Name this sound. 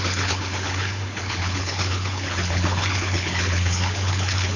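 vehicle engine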